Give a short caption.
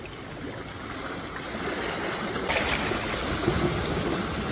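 Small sea waves washing in over rocks and shingle at the shoreline.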